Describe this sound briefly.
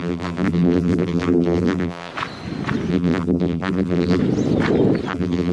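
Footsteps crunching on a gravel path at a walking pace.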